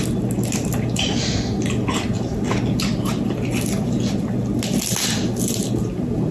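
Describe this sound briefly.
Close-miked chewing of crunchy food: crisp fried pork skin crunched in many quick bites.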